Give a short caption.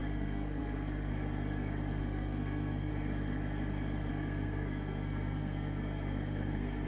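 Aquarium pump running: a steady, unchanging mechanical hum.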